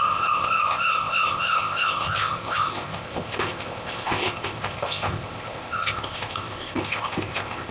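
A high, slightly wavering hum of enjoyment through a full mouth, held for about three seconds. It is followed by quiet eating sounds: chewing, slurping linguine and forks clicking against a foil tray.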